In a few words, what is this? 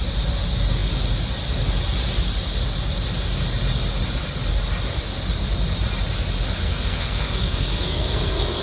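wind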